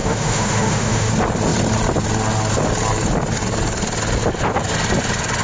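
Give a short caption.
Helicopter descending and setting down, its turbine engine and rotor running with a steady high whine over the rotor noise.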